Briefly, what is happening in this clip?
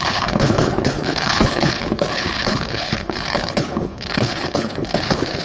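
A fireworks display of aerial shells bursting one after another.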